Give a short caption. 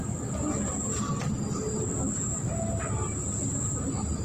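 Insects chirring in one steady, high-pitched, unbroken tone, with a few faint clicks.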